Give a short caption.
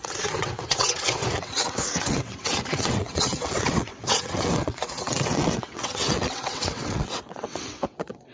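Snowshoes crunching and scraping on a packed snow trail, step after step in an uneven rhythm.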